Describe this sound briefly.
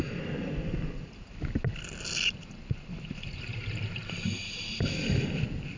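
Scuba regulator breathing underwater.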